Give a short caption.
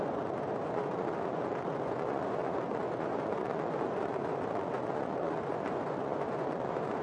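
Airbus A330 cabin noise in cruise flight: the steady rushing of engines and airflow heard inside the passenger cabin, with a faint even hum underneath and no change throughout.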